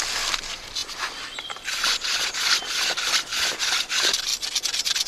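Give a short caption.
A leather-wrapped piece of sandstone rubbed back and forth along a wooden bow stave, used as abrasive paper to smooth the wood.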